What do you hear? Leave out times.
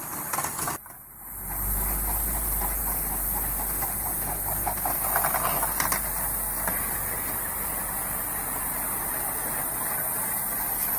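Bandai Spacewarp marble roller coaster running: steel balls roll steadily along the plastic track and swirl around the plastic funnels over the whir of its small electric lift motor, with scattered light clicks as balls knock against the track.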